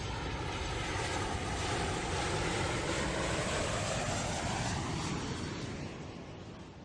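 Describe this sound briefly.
Airplane flying past: a broad engine rush that swells, holds and fades.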